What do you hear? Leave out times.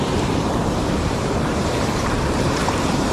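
Ocean surf breaking and washing up the beach in a steady rush that swells and eases, with wind on the microphone.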